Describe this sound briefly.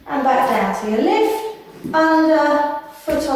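A voice that rises and falls in pitch, some notes held briefly.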